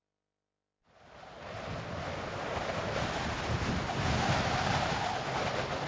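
Silence for about a second, then a steady rushing noise like wind or surf fades in over about a second and holds.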